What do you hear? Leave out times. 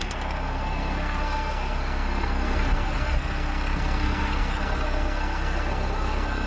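Telehandler's diesel engine idling.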